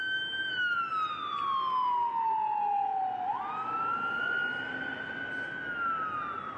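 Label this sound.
fire truck siren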